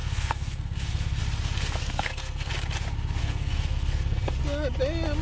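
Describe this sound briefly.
Car engine idling, a steady low rumble with a fine, even pulse, heard from inside the cabin.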